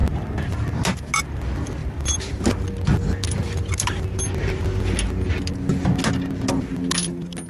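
Scattered light metal clinks and taps, a few with a short high ring, as steel valves are pulled out of a Ford Model A engine block and handled, over a faint low hum.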